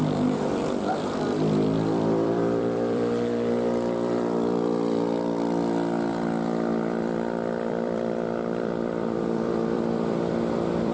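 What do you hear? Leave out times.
Diesel engine of a Mercedes-Benz tour bus pulling up a hairpin.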